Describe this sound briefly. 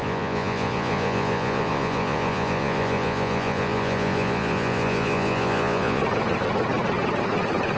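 Small motor of a toy tractor running steadily, a continuous mechanical whir with a fine rapid chatter.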